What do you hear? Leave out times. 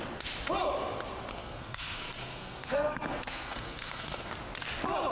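Step team stepping: a rapid, continuous rhythm of foot stomps and hand claps.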